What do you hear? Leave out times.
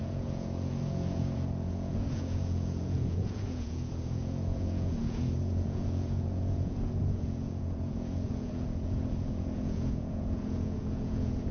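Sea-Doo Spark personal watercraft's three-cylinder Rotax engine and jet pump running steadily at cruising speed.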